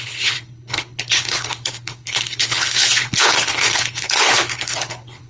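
Foil wrapper of a 2021 Bowman Chrome hobby pack being crinkled and torn open by hand: an irregular run of crackling rustles, loudest twice, about three and a half and four and a half seconds in.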